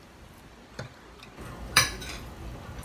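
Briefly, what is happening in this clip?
Eating sounds: a metal fork clicking and scraping against a plate of grits and bacon a few times.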